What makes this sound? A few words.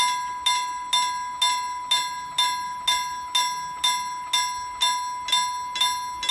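crossing bell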